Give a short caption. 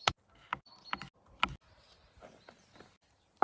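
Hand-handling sounds of food and its plastic packaging on a wooden table: a soft rustle.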